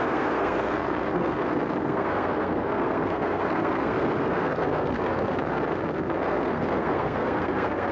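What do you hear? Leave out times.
Motorcycle riding at speed: a steady rush of wind over the microphone, with the engine's even hum underneath.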